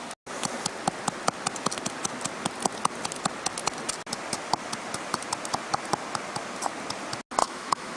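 Wooden pestle pounding salt and chillies in a small bowl: rapid sharp taps, several a second, starting about half a second in and breaking off for a moment near the end, over the steady rush of flowing river water.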